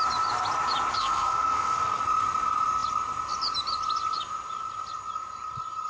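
Rails singing just after a train has passed: a steady high-pitched tone that slowly fades. This is the high-frequency wheel–rail noise that damping material at the rails and sleepers is meant to attenuate. Birds chirp over it in three short spells.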